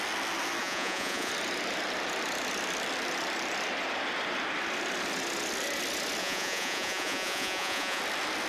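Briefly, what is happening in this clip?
A pack of racing minibikes' small engines running loud and continuously, several overlapping, their pitch wavering up and down as the bikes lap the track, echoing in an indoor arena.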